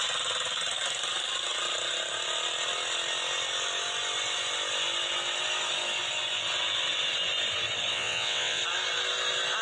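Motorcycle engine running steadily to drive a rope winch that hauls sacks of vegetables up a steep slope, its pitch creeping gently upward.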